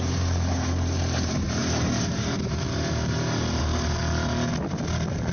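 Small 3.5 HP outboard motor running steadily as the skiff passes close by, over wind on the microphone and choppy water. The engine tone drops away shortly before the end.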